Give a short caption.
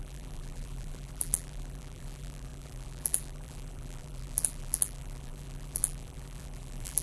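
Computer keyboard being typed on. Scattered single key clicks come first.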